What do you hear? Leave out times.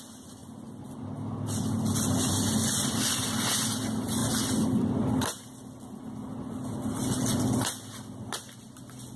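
Black Legion survival machete chopping through green leafy tree branches.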